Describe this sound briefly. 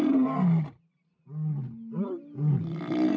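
Two male lions roaring together in a bout: a few long roars build up.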